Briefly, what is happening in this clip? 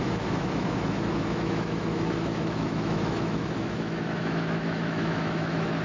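Tractor engine running steadily under load, powering a self-loading snow wagon's front snow-blower rotor as it churns snow up into the wagon.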